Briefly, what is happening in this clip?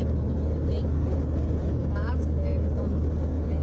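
Steady low rumble of a van's engine and tyres on the road, heard from inside the moving cabin, with voices talking over it.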